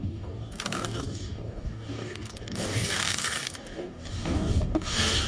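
Shimano Stella spinning reel being cranked under load during a fight with a hooked fish, its gears and line roller giving a mechanical whir with scattered clicks. Two short bursts of hiss come about two and a half and four and a half seconds in, over a steady low rumble.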